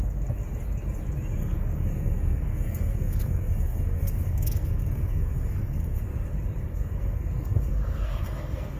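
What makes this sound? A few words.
car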